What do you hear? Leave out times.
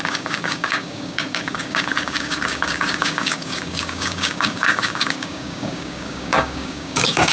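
Slime mixture stirred in a bowl with a plastic stick.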